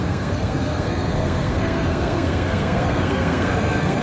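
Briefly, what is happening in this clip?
Diesel passenger train pulling out past the platform. A Siemens Charger locomotive and bilevel coaches make a steady rumble of engine and wheels that grows louder as the locomotive passes, with faint rising whines as the train picks up speed.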